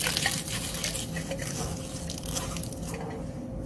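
Aluminium foil crinkling as gloved hands crimp it over the mouth of a glass conical flask, in a run of irregular crackles that thin out toward the end.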